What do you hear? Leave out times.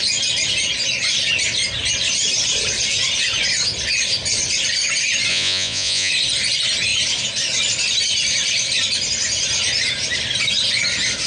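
A flock of lovebirds chattering in a constant stream of overlapping high-pitched chirps and squeaks.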